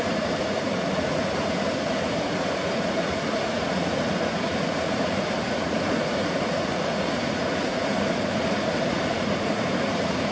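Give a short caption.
Eurocopter EC135 P2+ helicopter running on the ground with its main rotor turning, its twin Pratt & Whitney PW206B2 turboshaft engines giving a steady whine over a constant rushing noise.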